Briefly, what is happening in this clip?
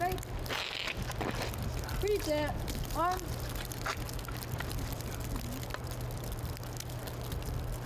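Outdoor ambience picked up by an open microphone.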